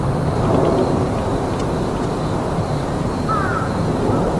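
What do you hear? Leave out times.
Distant, steady jet rumble from a climbing Boeing 787 airliner, heard outdoors from a hillside.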